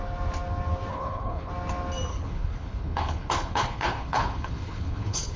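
Small geared electric motor of a homemade spring-rolling machine running with a steady whine that stops a little before halfway, over a low rumble. A quick series of five sharp metallic knocks follows, about four a second, then one more near the end.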